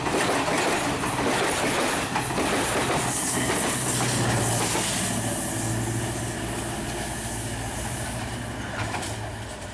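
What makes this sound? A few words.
train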